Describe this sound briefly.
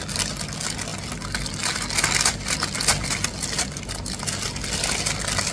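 Brown kraft-paper bag rustling and crinkling as it is handled and pulled open, a continuous dense crackle of stiff paper.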